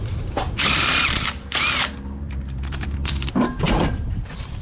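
Two short bursts of tool whirring and ratcheting on the front wheel's lug nuts, followed by a steady low hum and a few clicks and knocks as the wheel is handled.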